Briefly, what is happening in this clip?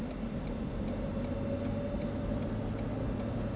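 Car driving along a country road, heard from inside the cabin: a steady engine and tyre drone with a faint steady tone over it and a couple of light clicks.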